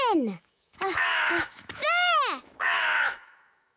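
A crow cawing: about four calls roughly a second apart, each rising and falling in pitch.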